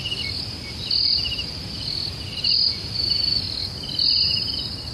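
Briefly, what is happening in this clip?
Crickets chirping in a night chorus.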